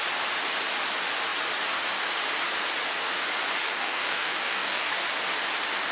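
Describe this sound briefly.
A steady, even rushing hiss with no breaks or changes.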